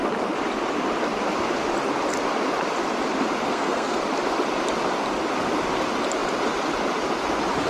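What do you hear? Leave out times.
Shallow river flowing over a cobble and gravel bed: a steady, even rush of running water.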